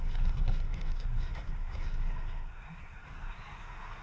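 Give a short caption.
Honda Gold Wing GL1800 motorcycle on the road.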